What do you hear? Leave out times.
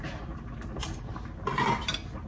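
Metal fork clinking now and then against a stainless steel pot while stirring boiling spaghetti.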